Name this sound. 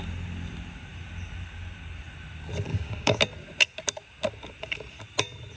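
clicks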